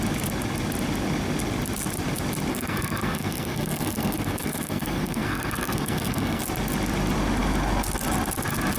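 Tiny magnetic metal balls, about 1 mm across, clicking and snapping against each other as fingers pull them apart and rearrange them: quiet, irregular light ticks, thickest near the end.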